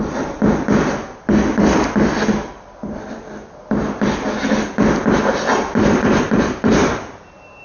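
Chalk writing on a chalkboard: runs of scratchy strokes and taps, with short pauses between them.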